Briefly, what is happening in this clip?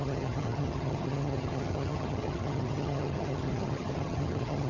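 Cessna Caravan in flight, heard from inside the cabin: its single Pratt & Whitney PT6A turboprop engine and propeller make a steady low drone over rushing airflow noise.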